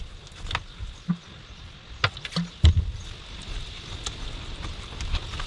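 A wooden stick stirring thick white paste in a small plastic tub, knocking and scraping against the plastic in scattered, irregular clicks, the loudest about two and a half seconds in.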